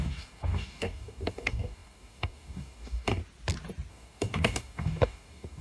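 Irregular clicks and knocks of a handheld camera being picked up and moved, the handling noise of fingers and the body of the device against the microphone.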